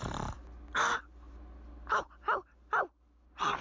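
A child's voice imitating animal cries: about six short, harsh screeches and yelps. The loudest comes about a second in, and three quick ones follow a little after the middle.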